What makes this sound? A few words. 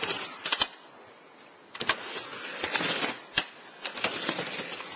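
skateboard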